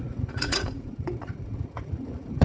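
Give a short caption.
Metal parts of a Makita HM1306 demolition hammer clinking and knocking together as it is reassembled.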